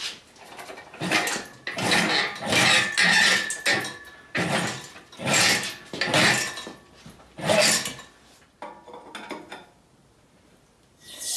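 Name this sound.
engine hoist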